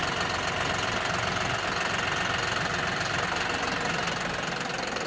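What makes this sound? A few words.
tractor engine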